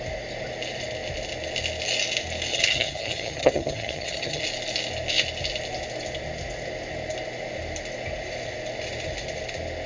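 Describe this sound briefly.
Trumpet mushroom steaks sizzling steadily in oil in a cast iron skillet. A few sharp clinks of metal tongs and cookware stand out against the sizzle.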